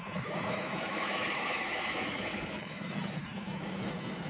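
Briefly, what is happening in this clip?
Engines of a large radio-controlled A-10 model jet whining as it taxis on asphalt, heard from right under its belly. The high whine rises and falls several times with the throttle over a steady rumble of the wheels and air noise.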